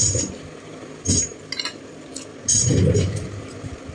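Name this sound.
fork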